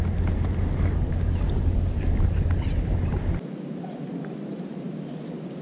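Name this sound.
wind noise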